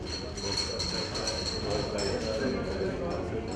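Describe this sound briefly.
Draw balls clicking and rattling in a small glass bowl as a hand rummages for one, over a low murmur of voices in the room.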